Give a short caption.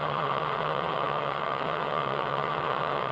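Steady machine hum of a mainframe computer room: cooling fans and equipment whirring, with a low steady drone and a thin higher whine.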